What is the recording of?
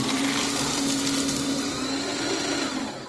Sound effects > Objects / House appliances
MACHOffc-Samsung Galaxy Smartphone, CU Paper Shredder, Start, Shred Paper, Stop Nicholas Judy TDC
A Fellowes paper shredder starting, shredding paper and stopping.
paper, paper-shredder, Phone-recording, shred, start, stop